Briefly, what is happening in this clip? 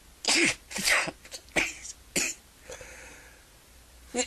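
A person sneezing over and over: about eight short, sharp sneezes, several coming in quick pairs.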